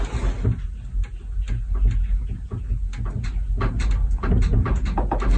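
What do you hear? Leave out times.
Irregular rapid clicks and knocks of wardrobe doors and room furniture rattling in earthquake shaking, over a low rumble.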